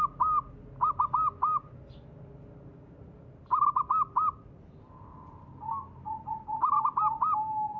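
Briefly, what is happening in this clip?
Zebra dove (perkutut) cooing.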